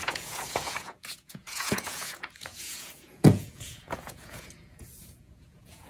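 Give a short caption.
Black vinyl cutting sheet being handled and laid on a wooden table: crinkling and rustling of the plastic film in several spells.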